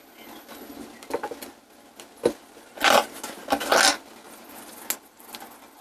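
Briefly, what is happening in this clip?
Scattered light clicks and taps of hand tools and wire being handled on a switch-and-socket wiring board.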